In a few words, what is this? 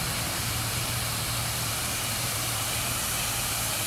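fountain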